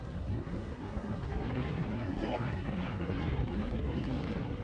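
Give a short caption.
Wind buffeting the microphone outdoors: a loud, steady low rumble with no pitch.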